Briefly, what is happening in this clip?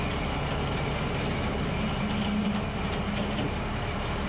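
Heavy tow truck's diesel engine running steadily.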